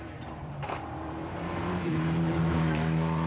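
Rally car engine at high revs on a gravel stage, holding a steady pitch and growing louder as the car approaches. The sound cuts off abruptly just before the end.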